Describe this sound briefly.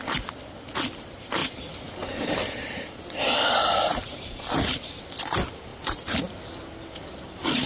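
Knife cutting through a black bear's hide and flesh around the neck during skinning: irregular short slicing and tearing strokes.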